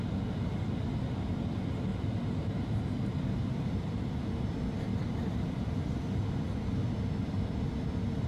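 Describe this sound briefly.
Steady cabin noise inside a Boeing 737-800 on descent: airflow over the fuselage and the hum of its CFM56-7B turbofans, with a steady mid-pitched tone over a deep rumble.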